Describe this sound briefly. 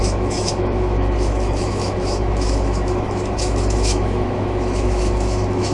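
Straight razor scraping through lathered stubble in short strokes, in several clusters, over a steady low hum from a running clothes-dryer fan.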